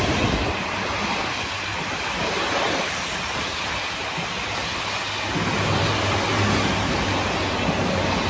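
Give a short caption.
DR2800 diesel multiple unit passing along the platform without stopping.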